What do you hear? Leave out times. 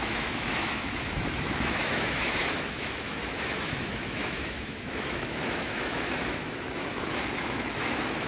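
Storm-force wind gusting against an ODC Mark 5 dome tent, heard from inside: the tent fabric flaps and shakes under a loud, constant rush, with gusts swelling several times.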